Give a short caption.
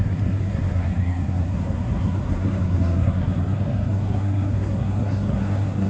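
Heavy diesel machinery running steadily while a grapple loader drops scrap metal into an end dump trailer.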